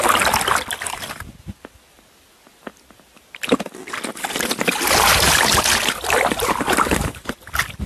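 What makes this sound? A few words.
kayak paddle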